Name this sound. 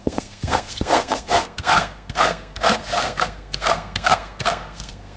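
scrubbing brush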